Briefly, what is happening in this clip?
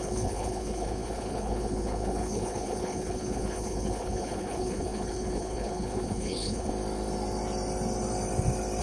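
Nebulizer compressor running steadily.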